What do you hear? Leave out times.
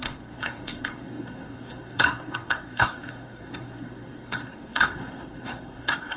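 Irregular sharp clicks and taps of small screws, a screwdriver and hard plastic parts being handled inside the open base of an HP EliteBook 840 laptop, as the 2.5-inch SSD is fastened back in its bay.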